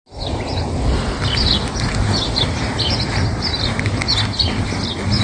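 Small birds chirping, short high calls repeating every half second or so, over a faint low background rumble.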